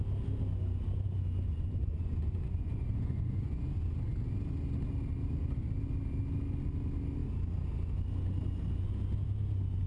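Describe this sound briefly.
Side-by-side UTV engine running steadily under way on a gravel trail, heard from on board, with a high whine that rises and falls as the speed changes.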